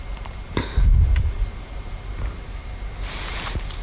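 A steady high-pitched trilling tone runs throughout. A few faint clicks and a soft low bump about a second in come from handling a spoon and containers on the countertop.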